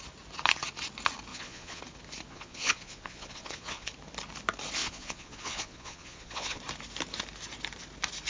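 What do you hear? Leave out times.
Origami paper crinkling and rustling under the fingers as it is folded and creased, in faint, irregular small crackles.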